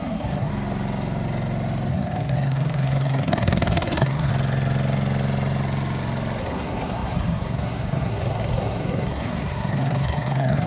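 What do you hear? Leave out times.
Single-cylinder 6.5-horsepower petrol engine of a homemade mini excavator running steadily while driving a car power-steering hydraulic pump as the boom, bucket and swing are worked.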